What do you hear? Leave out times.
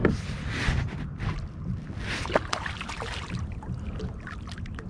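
A hooked striped bass splashing and thrashing at the water's surface beside a kayak, among scattered sharp clicks and knocks.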